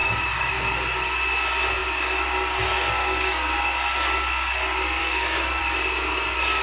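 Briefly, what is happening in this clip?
Electric power tool motor running steadily with a constant whine, used on the wooden partition's shelving.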